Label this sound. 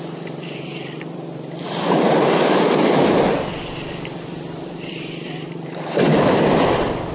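waves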